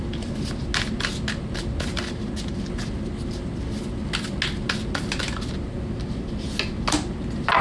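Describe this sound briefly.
A tarot deck being shuffled by hand.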